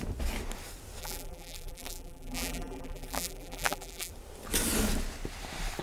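Hands squeezing and crumbling a heap of powdery baking soda: a run of soft, irregular crunches, with a longer, louder crunch about four and a half seconds in and a sharp one near the end.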